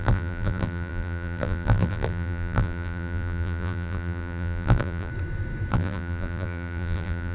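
Computer keyboard typing: scattered, irregular keystrokes with a long pause in the middle, soft against a faint steady high whine.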